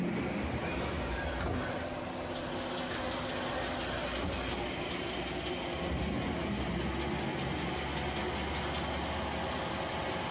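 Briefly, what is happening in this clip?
Okuma Crown 762S-SB CNC lathe running.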